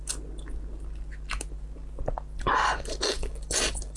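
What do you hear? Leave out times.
Close mouth sounds of someone sucking at and biting into the head of a large cooked red shrimp, full of roe, with the shell crackling and wet chewing.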